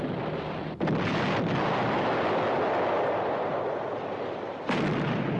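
Depth charges exploding: a sudden blast about half a second in and another about four and a half seconds in, each followed by a long rush of noise.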